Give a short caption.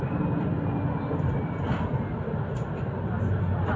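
Interior sound of a Solaris Urbino 8.9 city bus under way: a steady engine drone and road noise, with the engine note swelling and easing as the bus drives on, and a few light clicks and rattles.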